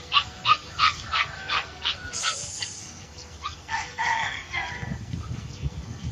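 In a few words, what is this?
dog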